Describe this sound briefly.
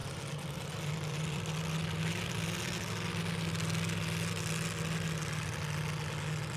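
Modified two-wheel-drive pulling truck's engine idling steadily while hooked to the pulling sled at the starting line.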